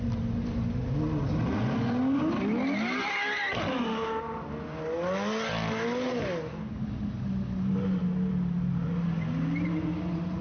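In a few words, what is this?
car exhaust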